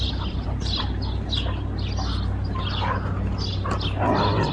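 Birds chirping in a quick series of short high calls throughout. About four seconds in, a louder burst of dog vocalizing comes from dogs play-fighting.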